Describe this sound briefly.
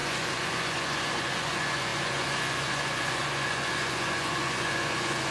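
Peterson Automated Swingblade Mill's 10-inch circular blade sawing through a log over the steady running of the mill's engine.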